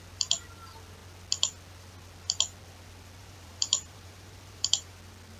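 Computer mouse button clicking, seven times about once a second, most clicks a quick double tick of press and release, as faces of a CAD model are Ctrl-clicked one by one to add them to a selection.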